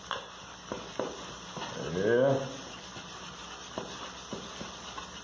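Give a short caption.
Wire whisk beating an egg, flour and milk batter in a stainless steel bowl: a steady swishing with scattered sharp clicks of the whisk against the metal bowl.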